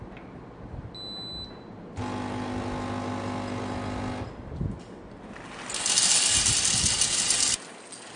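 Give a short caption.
Espresso machine with a built-in grinder: a short high beep.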